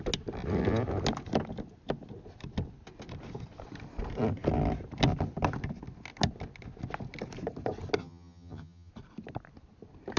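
Scattered clicks, taps and light rattles of a small screwdriver prying at plastic wiring connectors inside a car door, with rustling handling sounds between them.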